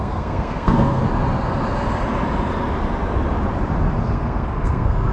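Steady low rumbling noise, stepping up a little in level about half a second in.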